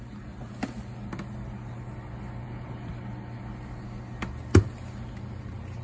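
Steady low hum of aquarium equipment. A few faint clicks, and one sharp knock on the tank glass about four and a half seconds in.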